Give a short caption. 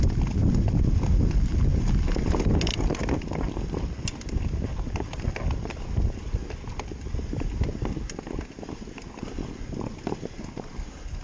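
Mountain bike ridden over rough ground.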